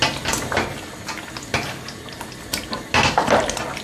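A spoon stirring turkey wings through thick stew, knocking and scraping against the metal pot in a series of irregular clinks, busiest about three seconds in.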